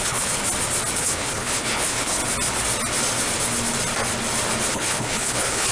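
Screen protector being rubbed down onto a tablet screen to press out trapped air: a steady rubbing with faint strokes.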